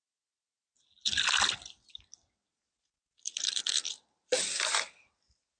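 Mussel and oyster shells crunching and clattering in three short bursts as they are gathered by hand, the last two close together.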